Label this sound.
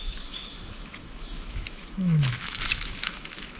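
bird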